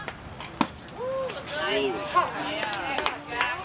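A single sharp smack of a baseball impact about a second in, then several spectators shouting and cheering at once, with a couple more sharp knocks among the shouts.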